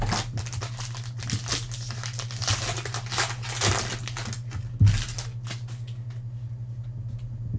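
A foil trading-card pack being torn open and crinkled by hand, with a single sharp thump a little over four and a half seconds in.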